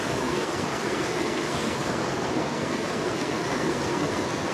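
Mountain stream rushing over rocks and small cascades: a steady, even wash of water.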